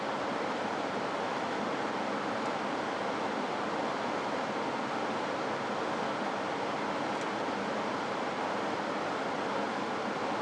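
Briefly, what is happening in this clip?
Steady rushing noise of a laboratory biosafety cabinet's blower fan moving air.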